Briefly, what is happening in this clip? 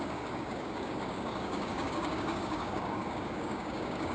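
Snowplough train hauled by two Class 37 diesel locomotives passing at speed, engines and wheels on the rails making a steady loud noise that starts abruptly.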